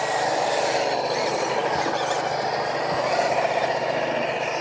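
Electric motor and geared drivetrain of an RC scale crawler whining steadily as it drives, the pitch wavering slightly with throttle.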